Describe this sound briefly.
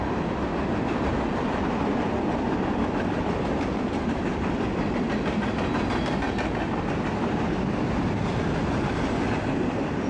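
Freight train passing close by.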